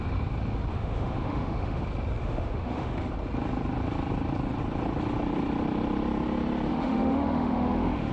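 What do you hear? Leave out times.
Off-road motorcycle engine running while riding, its pitch climbing and dropping several times with the throttle, over a steady rushing noise.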